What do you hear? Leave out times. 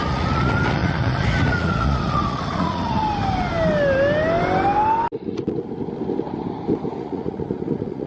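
Emergency vehicle siren wailing: one slow rise, a long fall and a rise again, over low street and traffic rumble.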